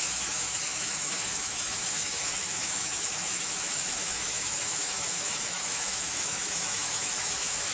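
Chicken pieces in chilli paste sizzling steadily in a frying pan, an even high hiss.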